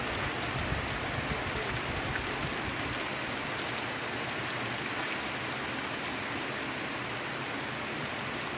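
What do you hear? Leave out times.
Heavy rain pouring steadily onto trees and broad banana leaves, a constant even hiss of rain.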